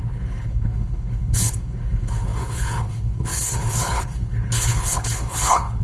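Thick felt-tip permanent marker drawing on paper: a series of short rubbing strokes, some with a faint squeak, as large letters are written.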